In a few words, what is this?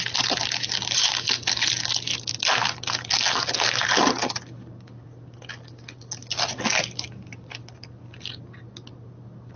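foil wrapper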